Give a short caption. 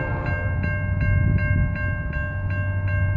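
Level-crossing warning bell ringing steadily as a CN freight train runs past with a low rolling rumble.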